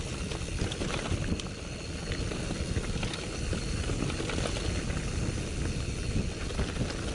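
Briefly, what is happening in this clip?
Mountain bike riding down a gravel road: steady wind buffeting the camera microphone, with the tyres crunching on gravel and the bike rattling and clicking over the bumps.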